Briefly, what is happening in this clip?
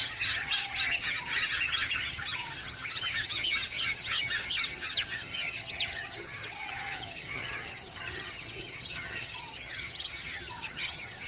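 Several birds calling and chirping over a steady high insect drone.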